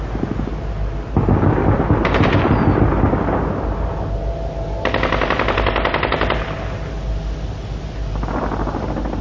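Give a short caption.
Automatic gunfire.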